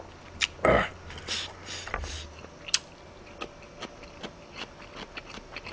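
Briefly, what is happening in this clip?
A person chewing food close to the microphone, with wet mouth clicks and many short, sharp taps.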